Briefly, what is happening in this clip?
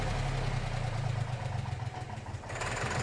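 Diesel engine of a 1992 Torpedo TX55A tractor idling steadily.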